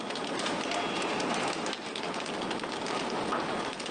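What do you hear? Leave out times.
Structure fire burning hard: a steady rush of flames with dense crackling and snapping from the burning balcony and doorway.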